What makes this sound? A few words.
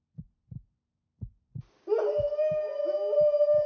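howl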